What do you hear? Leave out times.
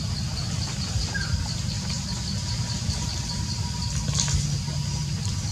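Forest ambience: insects trilling in a steady high band over a low rumble.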